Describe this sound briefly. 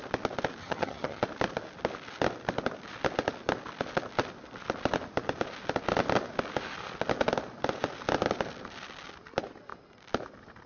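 Fireworks barrage.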